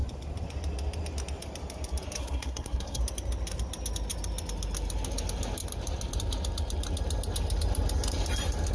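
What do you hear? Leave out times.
Two diesel freight locomotives moving light at low speed, their engines rumbling louder as they draw near and pass.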